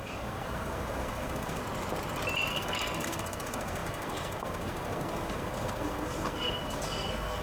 Berlin: Vermessungspunkt Friedelstraße / Maybachufer - Klangvermessung Kreuzkölln ::: 29.05.2011 ::: 00:03
29 May 2011, ~00:00